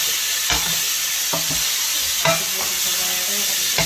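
Beef chop suey sizzling in a wok while two wooden spatulas stir it, knocking sharply against the pan four times.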